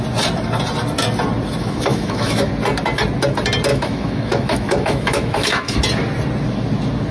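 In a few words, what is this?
hand tools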